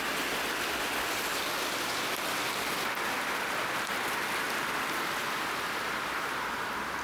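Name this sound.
noise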